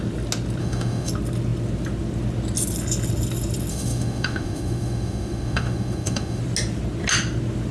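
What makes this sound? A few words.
knife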